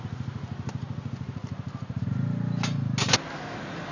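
A motor running with a low, fast, even pulse. About two seconds in it gets louder for about a second, then cuts off suddenly with a couple of sharp clacks.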